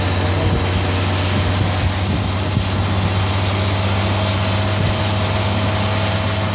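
Steady engine drone and road and wind noise of a car driving along; the deep hum eases near the end.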